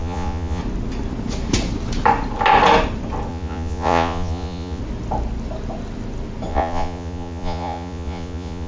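Steel screws clinking and scraping against a lathe carriage as they are turned back into their holes by hand: scattered metallic clicks, the loudest cluster about two and a half to three seconds in, another about a second later, then a few lighter taps.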